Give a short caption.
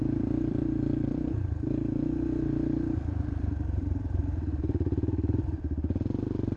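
Yamaha TTR230 dirt bike's single-cylinder four-stroke engine running under load on the trail.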